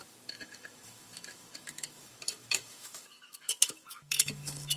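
Light metallic clicks and ticks of steel spokes knocking against each other and the rim as spoke nipples are threaded on while a motorcycle wheel is laced. About four seconds in, a steady low hum starts and is louder than the clicks.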